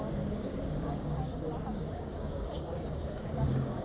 Recorded audio while we waiting for the intercity bus, in the bus stop next door to the local hospital and the market.
Brazil, 4 April 2014